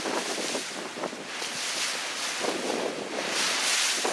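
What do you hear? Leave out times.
Wind buffeting the microphone in uneven gusts over the rush of water alongside a moving boat.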